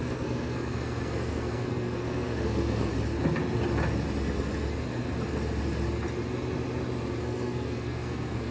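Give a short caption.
Komatsu PC350 excavator's six-cylinder diesel engine running under working load, its note shifting as the boom, arm and bucket are moved hydraulically. A few short metallic knocks come from the working machine.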